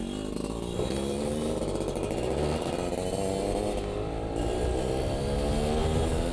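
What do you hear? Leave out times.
Yamaha F1ZR's 110 cc two-stroke single-cylinder engine accelerating on the move, its pitch climbing slowly and steadily through a long pull.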